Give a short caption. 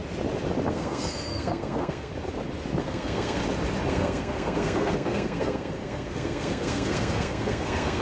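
Freight cars of a CSX manifest train rolling past close by.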